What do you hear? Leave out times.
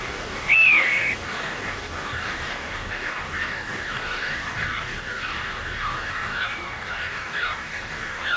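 A flock of geese calling continuously, a dense chatter of many short honks.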